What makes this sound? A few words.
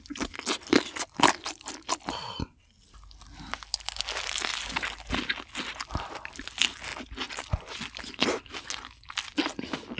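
chewing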